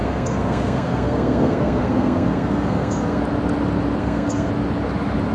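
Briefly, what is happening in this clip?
Steady outdoor ambience: an even rushing noise with a low hum beneath it, and a few short, faint high chirps scattered through.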